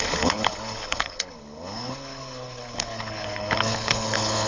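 Chainsaw engine running. Several sharp knocks come in the first second and a half, then its pitch dips and climbs back before it settles into a steady, lower-speed run.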